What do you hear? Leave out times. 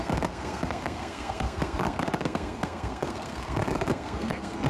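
Fireworks going off in quick succession.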